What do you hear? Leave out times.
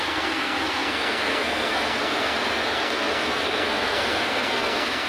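Steady rushing noise inside a Maruti Eeco van driving at speed through heavy rain: rain and spray from the wet road, with a low engine and road drone underneath.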